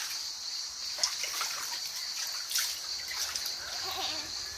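Water sloshing and lapping in a small inflatable paddling pool as a child wades through it, with a few small splashes.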